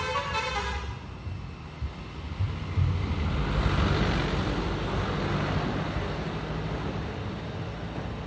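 A vehicle horn sounds briefly at the start. Then a motor vehicle passes on the road, its engine and tyre noise loudest about four seconds in and slowly fading.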